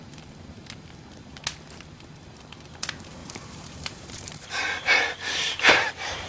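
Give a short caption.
A person's non-word vocal sounds.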